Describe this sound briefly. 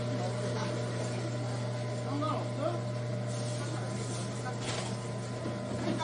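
Electric stainless-steel food grinder running steadily with a low motor hum as pears, apples and radish are ground for kimchi seasoning.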